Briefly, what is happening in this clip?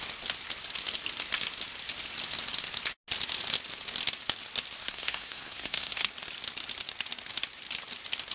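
A small waterfall trickles and splashes down a rock face into a shallow rocky stream as a steady rush of water.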